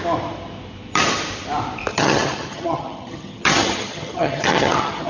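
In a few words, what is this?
badminton racket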